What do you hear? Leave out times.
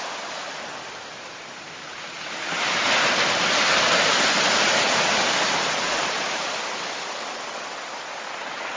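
Ocean surf breaking on a stony beach.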